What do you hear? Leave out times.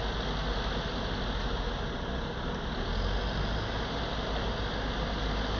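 Steady diesel engine and working noise of a W-50 small asphalt cold milling machine, with its 4.1-litre engine, mixed with a backhoe loader's engine running alongside.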